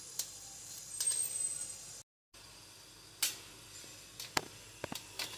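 Metal spatula and tongs clinking and scraping lightly against a perforated stainless-steel steamer plate as steamed momos are lifted off, a scattering of faint sharp clicks, most of them in the second half.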